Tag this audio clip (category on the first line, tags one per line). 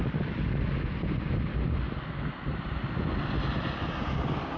Soundscapes > Urban
driving
car
tyres
city